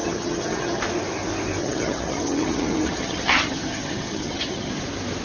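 Water running from two overhead rain-style shower heads and splashing down, a steady spray. A single light click sounds about three seconds in.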